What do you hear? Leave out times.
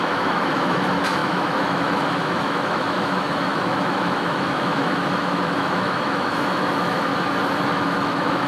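Cabin noise inside an Aoimori Railway 701-series electric train running at speed: a steady running noise of wheels on rail.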